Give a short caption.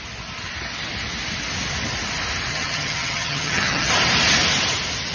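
Sea waves breaking and washing up a beach, a steady rushing surf that swells and ebbs.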